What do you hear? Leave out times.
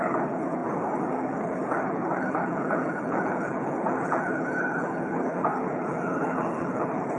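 Diesel railcar heard from inside the carriage: steady running noise of the train on the rails as it slows into a station and stops.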